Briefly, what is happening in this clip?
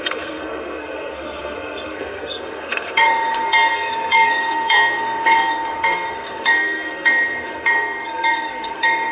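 Nathan Airchime P5 horn on an EMD GP30M diesel locomotive sounding two long blasts.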